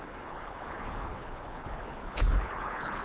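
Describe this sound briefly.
A steady hiss that grows slightly louder.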